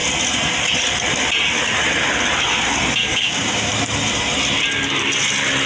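Egg frying in oil in a steel wok, a steady sizzling hiss, with the metal spatula scraping the wok as it slides and flips the egg. From about three and a half seconds in, a steady low engine hum joins it.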